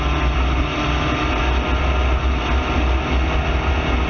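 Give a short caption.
Spec Racer Ford GEN3 race car's engine running hard at high revs, heard from the cockpit under wind and road noise, its pitch slowly rising and falling as the car pulls down the straights and through the corners.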